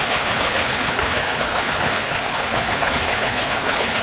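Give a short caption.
A vacuum cleaner running steadily, drawing air through a Lego Technic inline-four vacuum engine that runs slowly with its superchargers engaged.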